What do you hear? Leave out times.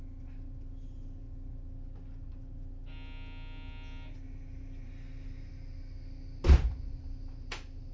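A 381 series electric train standing at a platform, heard from inside its rear cab: a steady electrical hum and low rumble.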